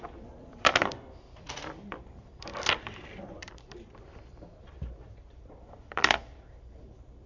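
Domino tiles clacking on a wooden tabletop as they are played and gathered in: several sharp clacks over the first half, and one more near the end.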